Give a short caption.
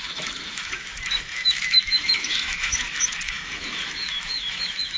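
Wild birds trilling, long runs of rapid high repeated notes in two spells, over faint outdoor ambience.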